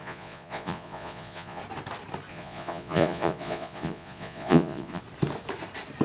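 Cardboard product box being handled and turned over on a tiled floor: irregular scrapes, rubs and knocks, the loudest knock near the middle.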